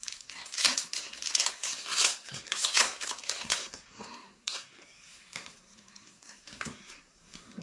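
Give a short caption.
A foil Pokémon booster pack crinkling and crackling in the hands as it is opened, with the cards inside clicking and sliding as they are handled.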